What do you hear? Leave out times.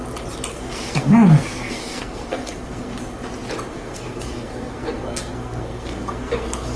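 A person eating: wet chewing and mouth-smacking sounds, heard as a scatter of small clicks.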